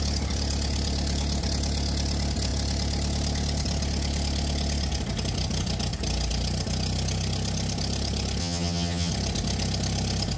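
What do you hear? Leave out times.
Ferguson TEA20 tractor's four-cylinder petrol engine running steadily at idle.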